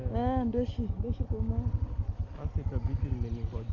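Motorcycle engine running at low road speed, a steady, fast low pulsing from the exhaust.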